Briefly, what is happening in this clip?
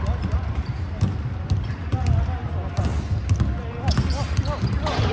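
Basketball bouncing on a hardwood gym floor during a pickup game, with repeated thuds, players' sneakers on the court and players' voices calling out around it.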